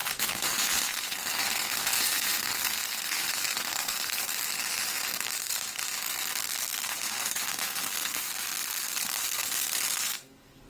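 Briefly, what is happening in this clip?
Harbor Freight 90 amp flux-core wire welder welding rebar: the arc crackles steadily in two runs.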